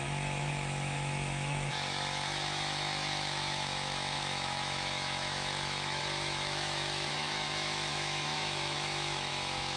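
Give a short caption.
Seven-horsepower Holzfforma G660 two-stroke chainsaw engine running fast under load as it drives a Lewis MK2 winch dragging a snowmobile out of deep snow. The engine note is steady but its pitch and tone shift abruptly several times.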